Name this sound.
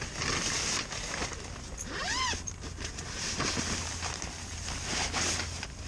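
camp bed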